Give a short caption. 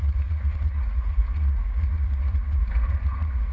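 4x4 off-road vehicle driving along a rough dirt track: a steady low rumble of engine and tyres.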